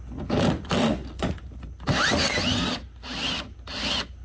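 Cordless drill-driver with a 10 mm socket running in a series of short bursts, on and off, as it backs out a rusty screw.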